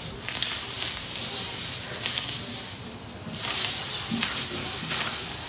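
A tubeless-tyre plug kit's spiral rasp being worked in and out of a puncture in the tread, making a faint rasping noise in several short spells.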